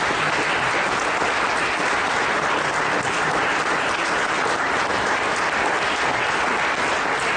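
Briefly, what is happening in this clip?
Sustained applause from an audience filling a hall: dense, steady clapping from many people.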